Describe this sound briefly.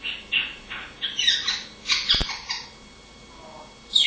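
African grey parrot chirping, whistling and squawking in short bursts.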